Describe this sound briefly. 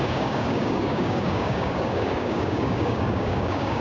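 NASA Shuttle Training Aircraft, a modified Gulfstream II jet with twin Rolls-Royce Spey turbofans, taking off.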